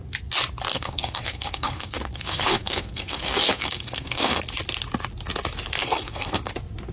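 Foil wrapper of an Upper Deck hockey card pack being torn open and crinkled in the hands: a run of irregular crackling rips and crinkles, loudest in the middle.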